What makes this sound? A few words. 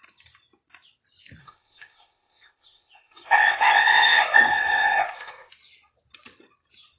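rooster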